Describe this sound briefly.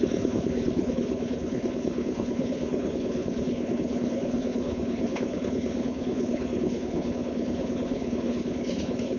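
Emglo twin-head piston air compressor running steadily with a rapid, even pulse.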